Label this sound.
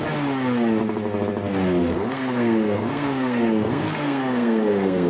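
motorcycle engine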